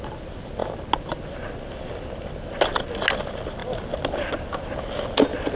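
Ice axe picks and crampons biting into hard frozen snow and ice on a steep gully: a handful of sharp knocks, the loudest about five seconds in.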